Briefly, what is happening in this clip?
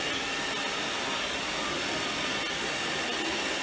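iRobot Roomba 605 robot vacuum running steadily in Spot cleaning mode on a hard floor: an even rushing noise from its vacuum fan and brushes, with several steady high whines on top.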